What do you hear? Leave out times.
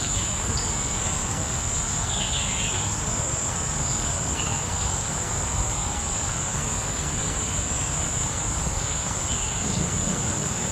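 Steady, high-pitched chorus of summer insects, a continuous unbroken drone, with a few short chirps now and then over a low, steady outdoor rumble.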